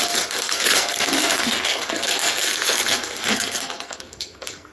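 Plastic snack bag of Monster Munch crisps crinkling as it is handled and torn open, the rustle fading out about three and a half seconds in.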